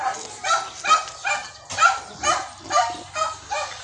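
A dog barking repeatedly, about two to three short barks a second.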